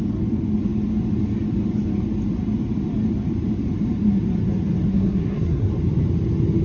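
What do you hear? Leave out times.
Boeing 777-300ER's GE90 engines heard from inside the cabin, spooling up to takeoff thrust.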